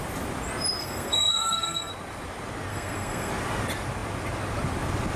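Steady city road traffic noise, with a brief high squeal about one and a half seconds in.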